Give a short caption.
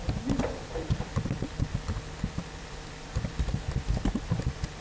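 Typing on a computer keyboard.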